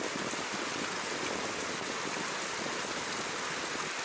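Steady rush of a river's current flowing over rocks.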